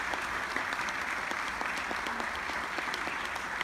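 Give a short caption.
Audience applauding in a concert hall.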